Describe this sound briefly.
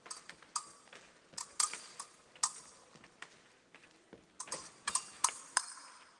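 Épée blades clinking and scraping against each other in a fencing exchange: an irregular string of sharp metallic ticks, each with a short ring, mixed with the taps of the fencers' footwork on the piste.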